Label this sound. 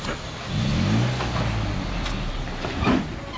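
pickup truck engine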